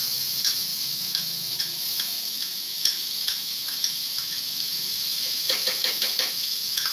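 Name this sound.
frying butter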